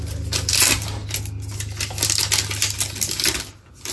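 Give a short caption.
Plastic wrapper of a baseball card pack being torn open and crinkled by hand. It gives irregular crackles, several of them louder than the rest.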